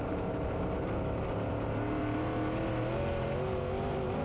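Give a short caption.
Dirt late model race car engine running at racing speed, its revs rising and falling over and over as it goes through the straights and corners.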